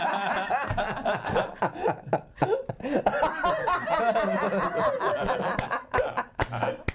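A group of several men and a woman laughing hard together, their laughs loud and overlapping, easing briefly just after the middle before rising again.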